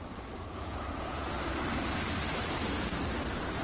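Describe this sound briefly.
Freight train of tank cars rolling past close by.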